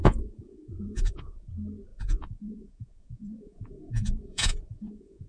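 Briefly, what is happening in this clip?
Scattered light clicks and taps from handling a small circuit board, solder wire and a soldering iron at a workbench over a low hum.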